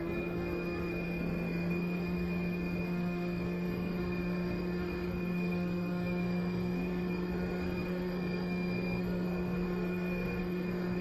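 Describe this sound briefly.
Electric motor and propeller of an FPV Raptor model plane running steadily in flight, heard from its onboard camera with wind rushing past.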